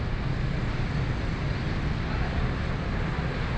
Binhai 1st Rd., Gushan Dist. - walking on the Road
walking on the Road, Traffic Sound, Various shops voices
Sony PCM D50+ Soundman OKM II
Kaohsiung City, Taiwan, 21 May 2014